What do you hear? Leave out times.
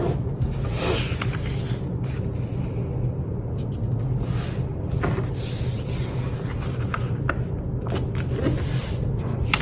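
A sheet of A4 paper being handled and folded on a tabletop: irregular rustling, sliding and scraping as fingers press and run along creases, with a few sharp ticks. A steady low hum runs underneath.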